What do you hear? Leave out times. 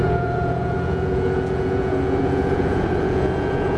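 Inside a 2011 New Flyer D60LFR articulated diesel bus on the move: the Cummins ISL9 diesel and Allison B500R automatic transmission running over a steady road rumble.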